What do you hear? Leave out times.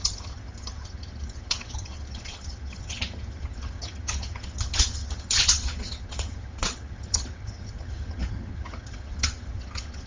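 Steamed snow crab picked apart by hand close to the microphone: crackling of shell and tearing of meat, mixed with chewing.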